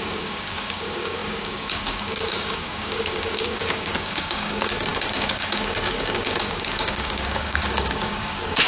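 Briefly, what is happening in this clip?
Typing on an Asus laptop keyboard.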